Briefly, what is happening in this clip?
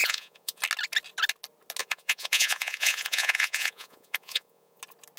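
Skincare jars, bottles and tubes being set down one after another into a drawer.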